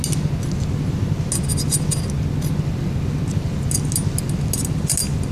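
Steel surgical instruments (needle holder, forceps and clips) clicking and clinking against each other in scattered clusters while a suture is placed, over a low steady hum.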